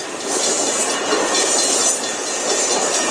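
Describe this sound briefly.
Amtrak Superliner bi-level passenger cars rolling past at speed, wheels clattering over the rails with a thin, high squeal.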